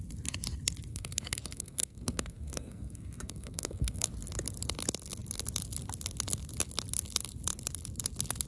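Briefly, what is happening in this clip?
Wood campfire crackling: irregular sharp pops and snaps over a steady low rumble.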